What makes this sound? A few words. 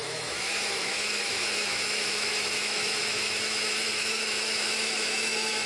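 blender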